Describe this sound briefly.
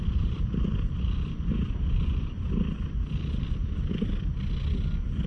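Tabby cat purring steadily while being stroked, with the soft brushing of a hand over its fur in repeated strokes.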